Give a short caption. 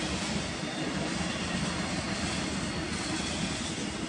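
Freight train passing close by.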